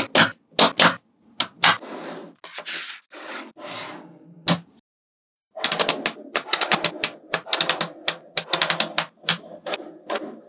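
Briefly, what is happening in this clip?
Small magnetic balls clicking and snapping against each other as panels of them are folded and pressed together by hand.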